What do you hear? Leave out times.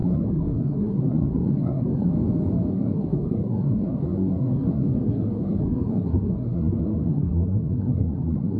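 Airbus A320neo cabin noise during descent on approach: a low, even, steady rush of airflow and engine noise heard inside the cabin over the wing, with the flaps extended.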